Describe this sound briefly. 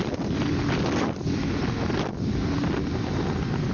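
Triumph Tiger 1200 Rally Pro's three-cylinder engine running under way, with wind rushing over the microphone.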